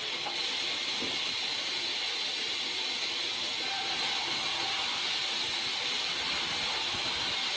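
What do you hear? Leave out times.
Large sawmill band saw running and cutting log slabs into small beams: a steady, loud, high-pitched sawing noise that holds constant without pause.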